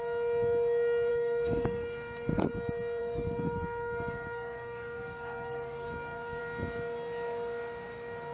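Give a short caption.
Sentry 10V tornado siren sounding a steady tone at one pitch during a test, swelling and fading in loudness. A few brief thumps are heard as well.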